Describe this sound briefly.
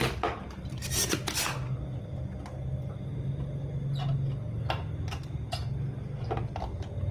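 Spring-loaded desoldering pump snapping and clicking as it is cocked and fired to suck molten solder from a diode's joints on a circuit board.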